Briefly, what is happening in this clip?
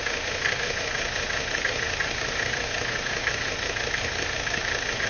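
1983 Mercedes-Benz 300D's OM617 five-cylinder turbodiesel idling steadily, still cold after sitting overnight, running on B95 biodiesel.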